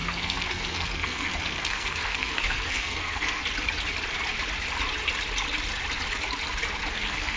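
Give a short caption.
Water trickling steadily as thin streams fall from holes in a PVC pipe into a small garden fish pond.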